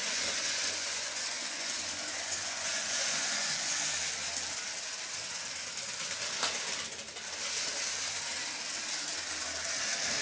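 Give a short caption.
Lego toy train motors running the trains around plastic track with a steady whir.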